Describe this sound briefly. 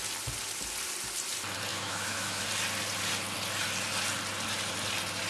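Diced chicken breast sizzling as it fries in a nonstick pan, stirred now and then with a plastic spatula.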